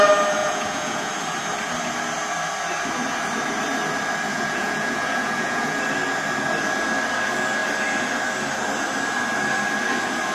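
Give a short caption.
CNC router spindle motor running at speed with a steady high whine over a noisy hum, growing slightly louder.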